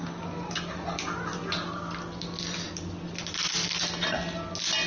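Small clicks and crackles of cooked Dungeness crab shell as meat is picked out of it with a small metal fork, sparse at first and bunching into a run of sharper cracks about three and a half seconds in and again near the end, over a low steady hum.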